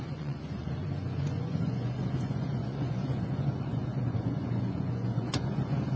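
Car running along a wet road, heard from inside the cabin: a steady low engine hum and tyre noise. A single sharp click comes near the end.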